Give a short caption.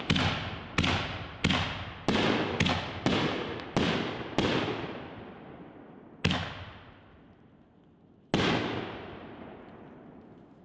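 Rack-fused consumer canister shells (Raccoon Fireworks Neon Skies) going off one after another, about two dozen sharp booms, each trailing off in a fading rumble. The spacing is irregular, and a quick run of several reports comes close together, where the rack chain-fires like a machine gun.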